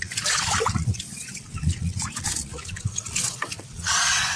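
Water dripping and trickling from a wet fishing net as it is pulled in over the side of a boat, with a louder splash of water about four seconds in.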